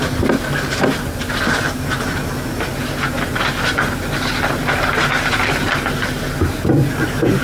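Scattered knocks and rustles of things being handled, likely on the table, over the steady hiss and low hum of a tape recording.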